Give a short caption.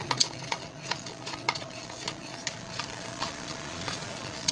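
Ceiling fan motor's hook and down-rod being worked loose from its metal top cover: scattered small metal clicks and rattles.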